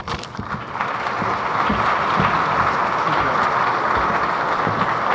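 Audience applauding, starting about a second in and holding steady.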